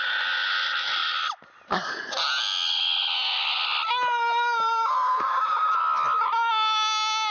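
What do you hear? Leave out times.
A person screaming in long, high-pitched held screams, broken by two brief pauses.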